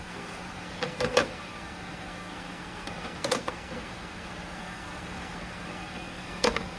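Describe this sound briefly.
Small glass sample vials clinking as they are picked up and set into the autosampler tray of a total organic carbon analyzer.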